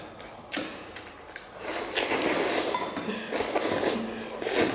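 Instant noodles being eaten fast: bursts of loud slurping, with utensils clinking now and then against bowls.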